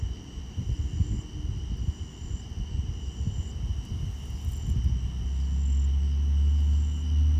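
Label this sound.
rumble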